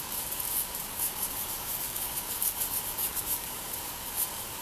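A small brush scratching in quick, irregular strokes over a clutch friction plate's lining, spreading oil on it to pre-oil the plate. The strokes are faint.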